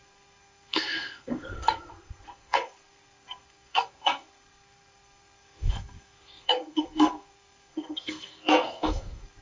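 Scattered metal clicks and ticks of a wrench on high-pressure oil line fittings being tightened, irregular and a few seconds apart, the loudest near the end.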